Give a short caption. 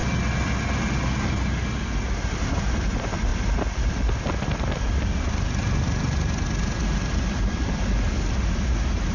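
Coast Guard MH-65 Dolphin helicopter in flight, heard from aboard: steady rotor and turbine noise with a constant high whine.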